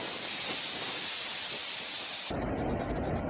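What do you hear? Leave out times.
Storm waves breaking over a seawall, a steady hissing roar of surf and spray.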